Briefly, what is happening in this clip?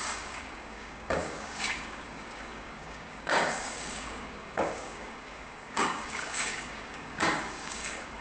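Rubber floor squeegee on a long handle pushing standing water across a wet marble tile floor.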